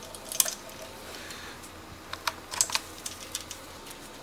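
Light, irregular clicks and clinks of a steel timing chain being threaded into a Chevy 2.2 Ecotec engine, its links tapping against the sprockets and block.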